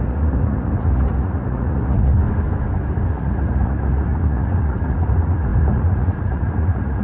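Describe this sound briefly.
Inside the cabin of a 2024 Toyota RAV4 Limited.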